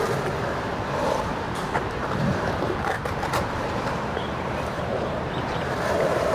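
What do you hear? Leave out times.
Skateboard wheels rolling on concrete.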